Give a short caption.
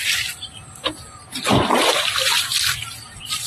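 Hand-watering of vegetable plants.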